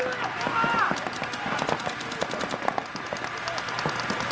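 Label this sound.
paintball marker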